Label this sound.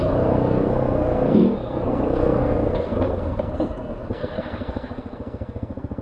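ATV engine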